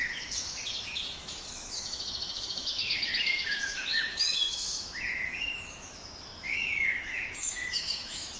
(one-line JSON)
{"title": "Pszczelnik Park, Siemianowice Śląskie, Polska - Morning birds", "date": "2019-05-01 06:40:00", "description": "Birds in the park.\nTascam DR-100 (UNI mics)", "latitude": "50.31", "longitude": "19.04", "altitude": "274", "timezone": "GMT+1"}